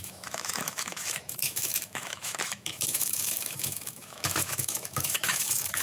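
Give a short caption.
Wooden hexagonal colored pencils clicking and tapping against each other as they are pulled from a cardboard box and laid in a row on wax paper, with light rustling of paper and cardboard.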